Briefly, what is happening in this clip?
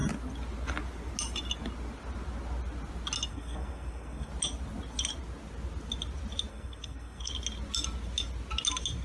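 Wooden lace bobbins clicking against each other as they are handled and crossed, in irregular runs of light clicks with a few duller knocks.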